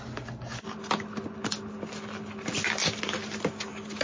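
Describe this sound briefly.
Store tags being pulled off new fabric and plastic cosmetic bags by hand.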